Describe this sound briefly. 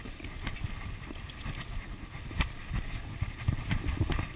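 Ellsworth Evolve full-suspension mountain bike rolling fast down a dirt singletrack: a steady rumble of tyres and wind on the microphone, with frequent rattles and knocks from the bike over roots and rocks.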